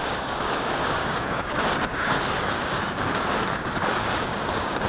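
Strong wind blowing across the camera microphone: a steady, loud rushing noise.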